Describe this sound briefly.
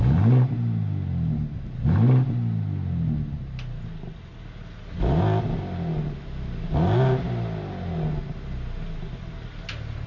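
2022 BMW M3 (G80) S58 twin-turbo inline-six, warm and in Comfort mode, idling and blipped in standing revs: about eight short revs, each rising and falling back to idle. The first four are with the exhaust valves under stock automatic control.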